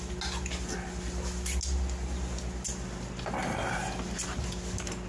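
A person eating ramen: several light clicks of chopsticks against a bowl, and a short slurp about three and a half seconds in, over a steady low hum.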